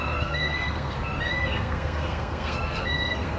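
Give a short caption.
Adult bald eagle giving repeated high, chirping warning calls in series.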